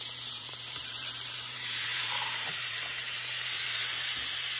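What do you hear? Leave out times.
Steak searing in a smoking-hot cast iron pan.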